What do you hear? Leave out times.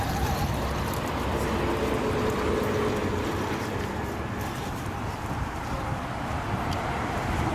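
Traxxas TRX-4 Sport RC crawler driving over bark mulch: the whine of its electric motor and gears, with the crackle of wood chips under the tyres.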